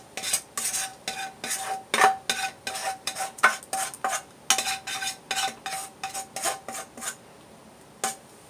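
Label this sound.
frying pan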